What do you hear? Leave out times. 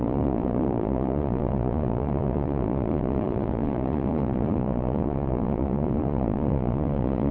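Atlas-Agena rocket's engines firing at liftoff and through the climb.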